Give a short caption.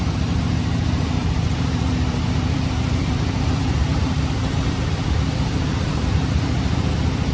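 Flathead V8 of a 1932 Ford roadster running at a steady cruise, with road and wind noise, heard from the open rumble seat.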